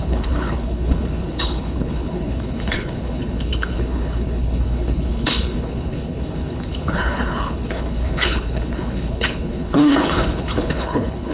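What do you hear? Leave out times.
Close-miked chewing of breaded fried okra.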